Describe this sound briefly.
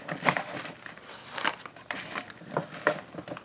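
Packaging rustling and crinkling, with scattered light clicks and taps, as small cosmetic product boxes are handled.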